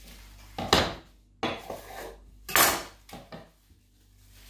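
Cling film rustling and crinkling as it is wrapped around a piece of smoked salmon, in four or so short bursts, the loudest about a second in and near three seconds.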